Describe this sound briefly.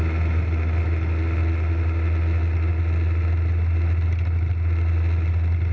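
Motorcycle engine running steadily while riding, recorded on a helmet-mounted action camera.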